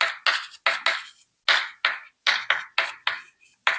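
Chalk writing on a blackboard: a quick, irregular series of about ten short, sharp taps and scratches as the chalk strikes and drags across the board.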